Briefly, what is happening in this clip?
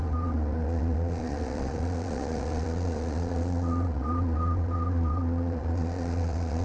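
Skid steer's diesel engine running steadily while it works.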